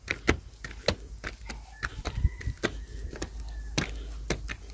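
Footsteps climbing stone stairs: shoes scuffing and striking the steps at about two a second, over a steady low rumble.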